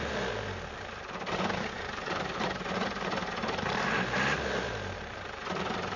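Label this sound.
truck engine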